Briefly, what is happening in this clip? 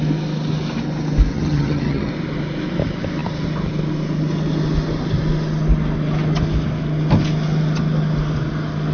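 Boat's outboard motor running steadily at low speed.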